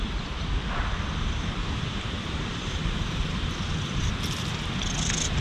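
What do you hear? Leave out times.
A cat purring steadily, a low continuous rumble.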